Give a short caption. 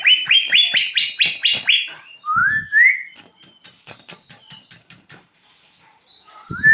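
Male green leafbird (cucak ijo) singing.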